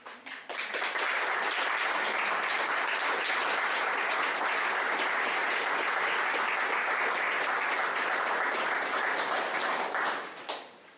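Audience applauding: the clapping builds about half a second in, holds steady and loud for some ten seconds, then dies away near the end.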